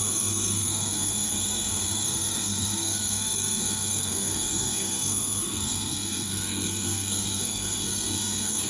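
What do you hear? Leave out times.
Tattoo machine with a magnum needle cartridge running with a steady hum while packing red ink into skin.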